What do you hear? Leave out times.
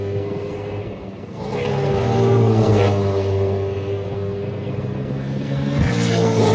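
V8 Supercars race cars passing.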